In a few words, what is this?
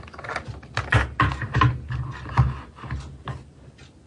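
toy car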